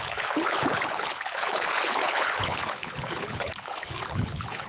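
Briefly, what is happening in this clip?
Water trickling and dripping off a fishing net as it is hauled in hand over hand from a lake, with small splashes.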